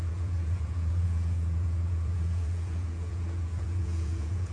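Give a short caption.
Schindler passenger elevator car travelling upward.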